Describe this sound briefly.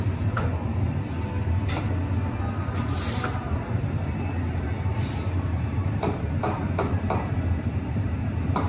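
Espresso bar at work.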